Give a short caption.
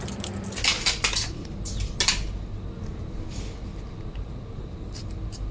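Small metal clicks and light scraping as the steel pivot screw and nut of a pair of tailor scissors are fitted and turned by gloved hands.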